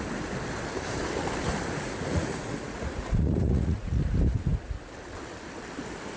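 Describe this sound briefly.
Sea waves washing against a rocky shoreline, with wind blowing across the microphone.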